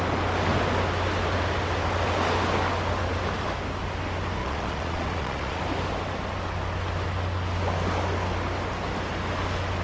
Polska - Intrusion
Waves at Stogi beach, disturbed by the constant hum of the nearby cargo terminal